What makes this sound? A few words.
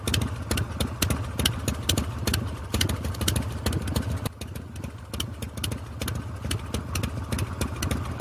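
motorcycle engine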